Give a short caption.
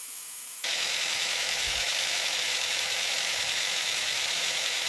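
Small electric motor spinning a 3D-printed plastic gearbox, driveshaft and rear axle of a 1/24-scale RC car conversion: a steady whir with gear whine.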